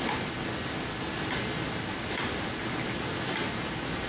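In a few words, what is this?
ticking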